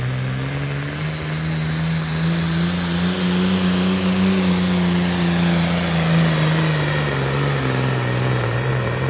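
Ford TW-10 farm tractor's turbocharged six-cylinder diesel running at full throttle under heavy load as it drags a weight-transfer pulling sled. Its pitch climbs a little through the middle of the pull and sags toward the end as the load builds.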